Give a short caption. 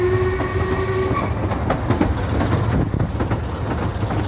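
Ffestiniog Railway narrow-gauge train running on the rails, a steady loud rumble.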